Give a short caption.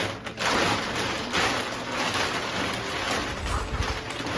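Large plastic bag crinkling and rustling as hands rummage in it and pull it open.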